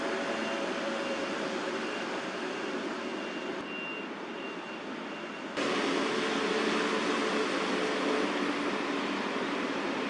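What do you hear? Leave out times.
Steady road-traffic noise, a constant hiss over a low hum.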